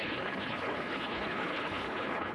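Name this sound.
explosion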